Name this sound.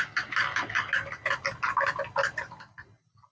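fork whisking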